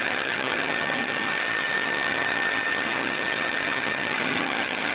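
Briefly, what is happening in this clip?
CNC router spindle running with a steady high whine while its bit mills a foam block, with a continuous hissing cutting noise.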